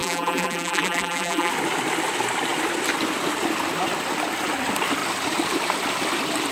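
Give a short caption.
Shallow creek water running steadily over a rocky bed, with people wading upstream through it and splashing their feet in the water.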